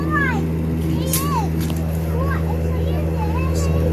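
Several short, high vocal calls that rise and fall in pitch, the first and second the longest, over a steady low mechanical hum.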